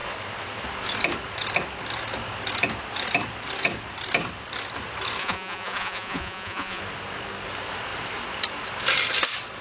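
Ratchet wrench tightening a nut on a bolt through a wooden boat frame: a steady series of ratcheting strokes, about two a second, then a quick run of clicks near the end and a single knock.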